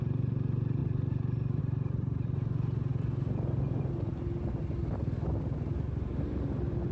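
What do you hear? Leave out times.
Motorcycle engine running steadily at riding speed, a constant low drone that eases off briefly a few times.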